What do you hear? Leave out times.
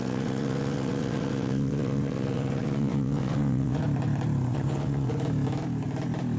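Drag motorcycle engines of the 200 cc SOHC four-stroke class running loud.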